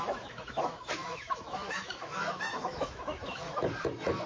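Chickens clucking: many short calls overlapping.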